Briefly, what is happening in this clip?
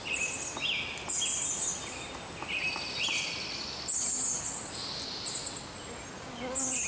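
Woodland birdsong: several small birds repeating short, high chirps and trills that overlap one another over a faint steady outdoor background.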